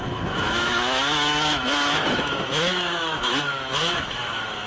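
Two-stroke Yamaha YZ250 dirt bike engine revving hard, its pitch dropping and climbing again a few times as the rider lets off and gets back on the throttle over jumps. A few sharp knocks come around the middle, and the sound fades out near the end.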